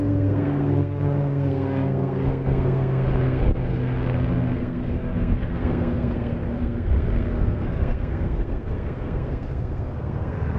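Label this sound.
airplane engine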